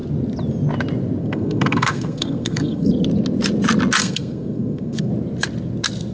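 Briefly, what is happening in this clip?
AR-15 rifle fired one shot at a time at an uneven pace, a dozen or more sharp cracks.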